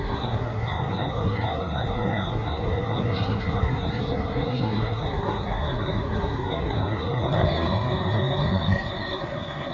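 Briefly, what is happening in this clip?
Distant rumble of a departing four-engine Boeing 747-400 jet climbing away.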